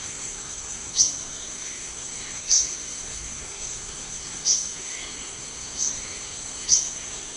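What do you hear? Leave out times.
Outdoor forest ambience: a steady high-pitched insect drone.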